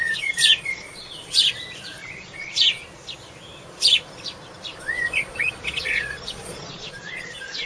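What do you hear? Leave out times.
Small birds chirping and calling: a busy run of short, sharp chirps and brief warbled notes, with no steady rhythm.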